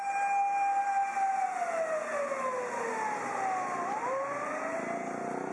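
Fire-engine siren wailing: the tone holds steady at a high pitch for about two seconds, slides down over the next two, then rises again about four seconds in.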